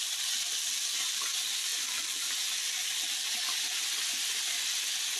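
Sliced chicken sizzling steadily in a hot skillet as hot sauce is squeezed over it.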